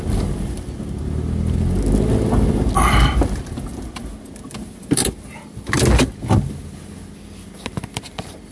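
Car cabin noise from engine and tyres fades away as the car slows and stops about three and a half seconds in. It is followed by three sharp clicks and knocks from inside the car, then a few faint small ticks.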